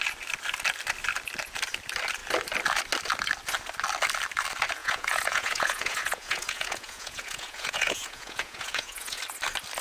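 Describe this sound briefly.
Handling noise as a thin latex mould is worked around a bark-covered log: crinkling and rubbing of the rubbery sheet against the bark, with many short clicks and taps scattered throughout, over a steady background hiss.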